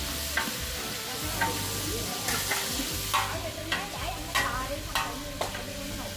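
Long metal ladle stirring tomatoes, lemongrass and garlic frying in oil in a large aluminium stockpot: a steady sizzle with sharp clinks and scrapes of the ladle against the pot, about once a second.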